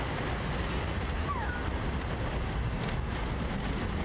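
Steady rushing noise, heaviest in the low end, with a couple of faint short chirps about one and a half seconds in.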